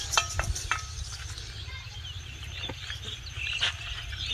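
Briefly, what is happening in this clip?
Small birds chirping over a steady low rumble.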